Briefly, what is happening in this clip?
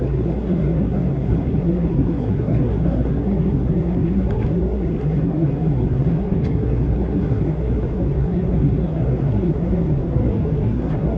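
Steady in-flight cabin noise of a Boeing 737-800, heard from a window seat over the wing: a deep, even roar from its CFM56-7B engines and the airflow.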